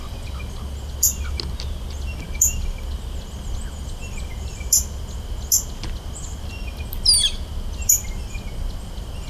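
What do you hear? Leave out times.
Small songbirds calling.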